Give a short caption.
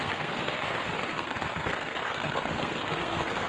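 Strings of firecrackers going off in one continuous, dense crackle without a pause.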